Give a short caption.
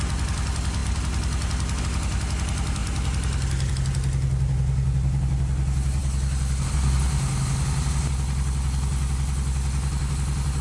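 Datsun 240Z's L-series inline-six, fitted with a crossflow head and six Keihin FCR carburetors, idling steadily after being brought back from long storage.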